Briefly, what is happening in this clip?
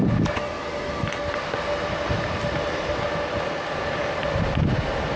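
Bombardier TRAXX Class 185 electric locomotive running light at low speed.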